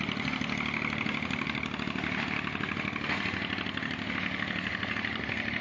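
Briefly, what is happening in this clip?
Passenger train coaches rolling past on the rails, the wheels giving a fast, continuous clatter over a steady low hum.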